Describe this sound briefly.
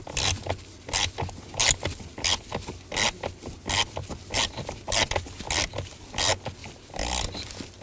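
Ratchet with a T30 socket backing out the accelerator pedal's upper mounting screw.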